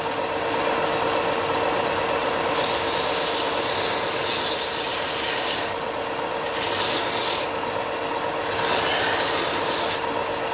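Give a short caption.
Bench belt sander running with a steady motor hum while a curved wooden edge is pressed against the moving belt.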